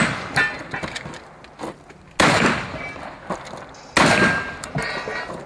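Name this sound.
shotgun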